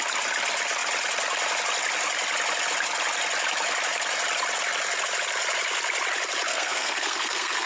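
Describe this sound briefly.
A small motor in a miniature model engine runs steadily with a fast buzzing rattle, driving a belt-driven toy water pump whose jet splashes into a tank.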